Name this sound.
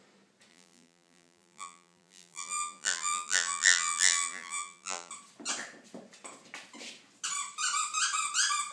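squeaky toy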